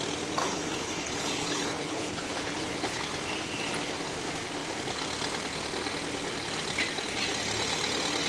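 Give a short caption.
Backhoe loader's diesel engine running steadily, with a few faint knocks.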